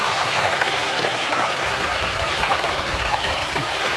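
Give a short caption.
Shallow water flowing and trickling steadily around hands working through it at the bottom.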